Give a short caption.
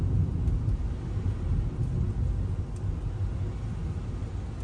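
Car driving on a wet, slushy road: a steady low rumble of tyres and engine.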